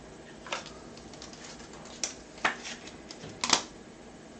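A few faint, separate clicks and taps of trading cards being handled and set down on a stack of cards on a table, with a close pair of taps a little after three and a half seconds in.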